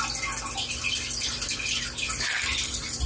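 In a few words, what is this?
taps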